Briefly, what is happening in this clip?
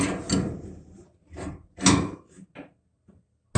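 Tools and metal parts clattering and scraping inside a gas dryer's sheet-metal cabinet, in irregular bursts with sharp knocks.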